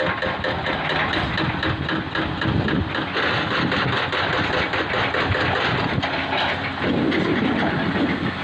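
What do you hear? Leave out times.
Hidromek HMK 300 crawler excavator's diesel engine running under load while it digs, with a dense clatter of knocks and clicks from rock being worked in the pile.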